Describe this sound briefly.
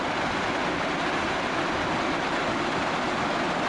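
Steady rush of falling water in a mountain gorge.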